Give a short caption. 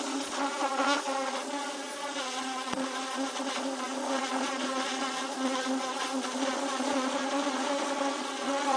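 Pressure washer running steadily, its motor and pump droning under the hiss of the high-pressure jet spraying the bare steel body panels of a stripped 1970 Dodge Challenger.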